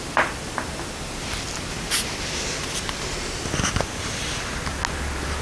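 A few faint taps and clicks over low room hiss, with one sharp click about four and a half seconds in.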